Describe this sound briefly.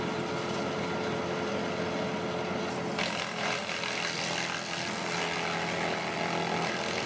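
Timberwolf 150 VTR wood chipper running steadily.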